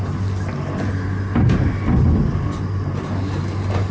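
Two dull low knocks about half a second apart, over a steady low hum of room or equipment noise.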